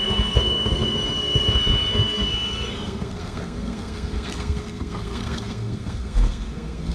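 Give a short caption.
Honeybee colony buzzing steadily around exposed comb in a ceiling cavity, close to the microphone, with occasional knocks and crackles as the comb is handled.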